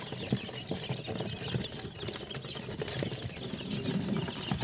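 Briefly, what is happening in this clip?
Japanese quail chicks scratching and pecking at feed scattered on paper in a cardboard brooder, a dry rustling patter with a few sharp knocks.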